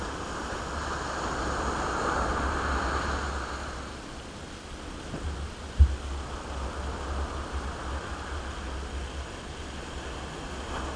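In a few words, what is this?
ocean waves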